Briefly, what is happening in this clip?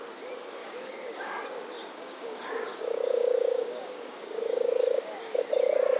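European turtle dove (Streptopelia turtur) singing.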